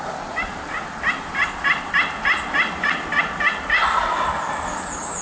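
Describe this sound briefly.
Wild turkeys calling.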